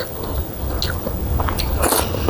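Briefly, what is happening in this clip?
Close-miked chewing and wet mouth sounds of a person eating rice and curry by hand, with many small clicks and smacks.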